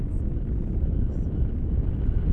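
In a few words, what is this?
wind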